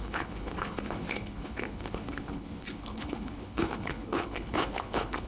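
Close-miked mouth sounds of a person chewing a mouthful of mashed potato and hearts in tomato sauce with her lips closed: irregular soft wet clicks and smacks, a few louder ones about three to five seconds in.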